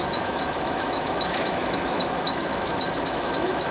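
16mm film projector running, its mechanism making a rapid, even ticking, with a single sharp click about one and a half seconds in.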